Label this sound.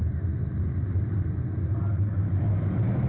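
race car engine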